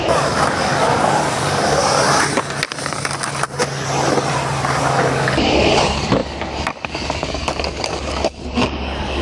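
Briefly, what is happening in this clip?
Skateboard's urethane wheels rolling and carving on the concrete of a skatepark bowl, a continuous rolling noise that swells and fades as the board moves through the transitions. Sharp clacks and knocks of the board's impacts break in many times.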